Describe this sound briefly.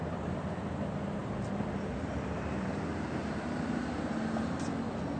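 Street traffic: cars driving past on a narrow street, over a steady traffic rumble.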